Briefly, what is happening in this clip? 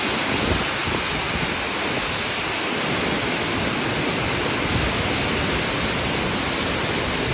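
Mountain river rushing over boulders in a rocky gorge.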